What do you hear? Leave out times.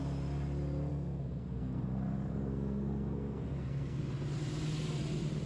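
Sports car engines running loud and accelerating as cars pull away one after another, the engine notes rising.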